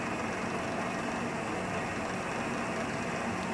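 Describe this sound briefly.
Johnson Model J horizontal band saw running under its 3/4 hp motor, its blade sawing steadily through a round metal bar held in the vise.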